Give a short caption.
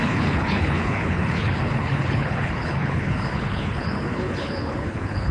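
Steady low rumble of traffic, with small birds chirping faintly now and then in short high notes.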